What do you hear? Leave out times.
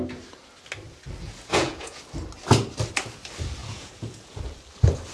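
Hand work on wiring: gloved hands slide green-and-yellow sleeving over an earth conductor and work the cable into place at the earth terminal. Scattered clicks, taps and rubbing.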